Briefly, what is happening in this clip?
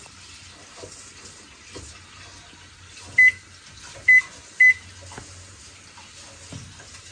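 Microwave oven being set: three short keypad beeps.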